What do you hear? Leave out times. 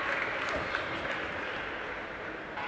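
Spectators applauding a won point.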